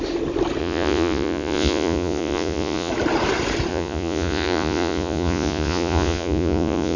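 A boat's engine running steadily under way, with water rushing and splashing along the hull from the bow wave, and wind buffeting the microphone.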